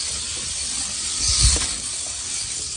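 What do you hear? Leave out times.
HO-scale slot car running around a plastic track.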